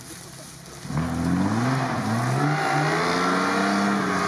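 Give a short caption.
Jeep Wrangler TJ's 4.0-litre straight-six petrol engine revving up and down as it works through mud, its pitch rising and falling repeatedly.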